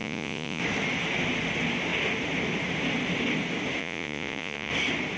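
Train running over a bridge, heard from aboard: a steady rumble of wheels on rail, with occasional short clacks.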